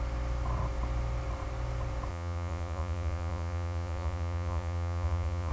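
Steady low hum and faint hiss of background room and microphone noise, with a few faint soft ticks.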